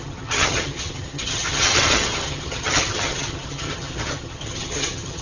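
Intermittent soft rustling and handling noises in short bursts over a steady low hum.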